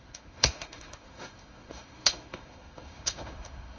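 A few faint, irregular clicks and crinkles of fingers and fingernails picking at the plastic-covered diamond painting canvas.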